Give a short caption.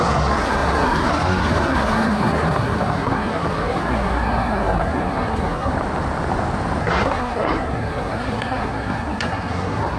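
City street traffic: a steady rumble and hiss of passing vehicles, broken by a handful of short sharp clicks or knocks.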